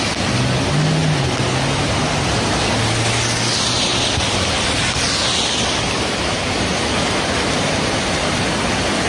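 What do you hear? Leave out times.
A storm-swollen creek in flood rushing steadily, with rain falling.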